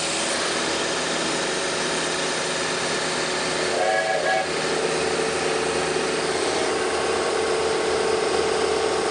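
Milling machine running, its rotating cutter cutting a step into a metal block, under a steady hiss of air from the mist-coolant nozzle aimed at the cut.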